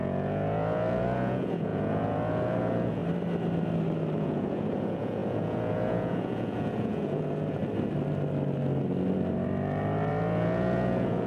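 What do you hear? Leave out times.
Yamaha MT-07's parallel-twin engine through an aftermarket MIVV GP carbon exhaust, heard on board while riding. The revs climb and fall back several times as the bike accelerates, shifts and rolls off for bends.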